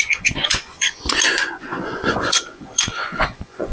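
Metal hand tools clinking and clicking irregularly as a six-point socket is fetched and handled, with the sharpest clinks about two and a half and three seconds in.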